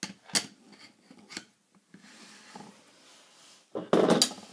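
Handling noise from a plastic 3x3 puzzle cube and its plastic cube stand: a few sharp plastic clicks and knocks as the cube is set on the stand. A louder rustling handling noise follows about four seconds in.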